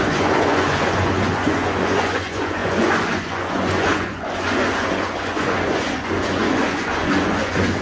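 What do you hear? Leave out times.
Footsteps crunching on the rubble floor of a mine tunnel, mixed with clothing rustle and handling noise on the moving camera, a steady noisy scuffle with no clear single event.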